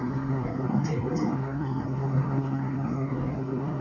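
A steady low machine hum, like a motor or appliance running, with a few faint small clicks about a second in.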